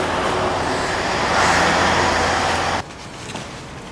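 Road traffic noise: a steady rush of passing vehicles that swells as one passes about two seconds in, then stops abruptly, leaving a much quieter street background.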